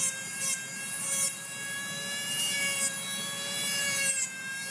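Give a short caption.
Flexible-shaft rotary carving tool running with a steady high whine while its burr grinds into wood in short scratchy passes.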